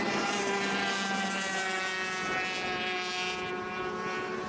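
Racing powerboats' 350cc two-stroke outboard engines running flat out at high revs, a steady high-pitched whine of several overlapping engine tones.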